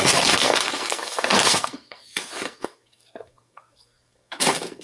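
Crinkling and rustling of MRE accessory-packet wrappers being handled, about two seconds of loud crinkling, a few faint ticks, then another short rustle near the end.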